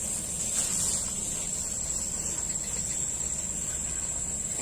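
Outdoor field ambience: a steady low wind rumble on the microphone under a constant high-pitched hiss, with faint footsteps swishing through tall grass.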